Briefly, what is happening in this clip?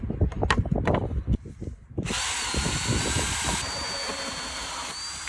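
Cordless drill driving a hole saw through a panel.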